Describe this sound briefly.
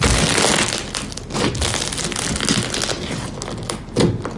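Slime being squeezed and stretched by hand, crackling and crinkling in dense spells.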